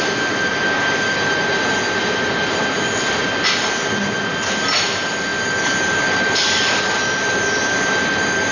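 Automatic air duct production line running: a steady machine drone with a constant high tone, broken by a few short hisses.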